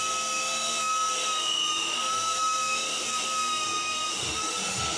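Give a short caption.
Handheld electric floor sander running on a wood floor: a steady motor whine over a hiss.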